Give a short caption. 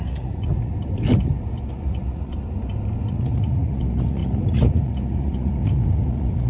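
Car driving on a wet street, heard from inside the cabin: a steady engine hum and road rumble.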